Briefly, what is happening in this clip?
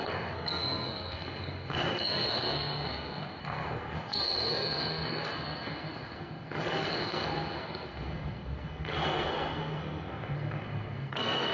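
Court shoes squeaking on a wooden sports-hall floor during badminton footwork.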